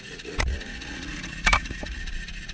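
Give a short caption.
A dirt bike being handled after going down in deep sand: a series of sharp knocks and scrapes.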